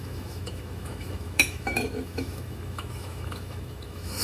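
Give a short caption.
Metal fork and knife clinking and scraping against a glass plate in scattered sharp clicks, over a steady low hum.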